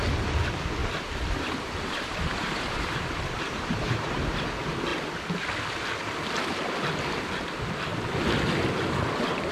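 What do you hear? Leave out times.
Sea surf breaking and washing over rocks, with wind on the microphone.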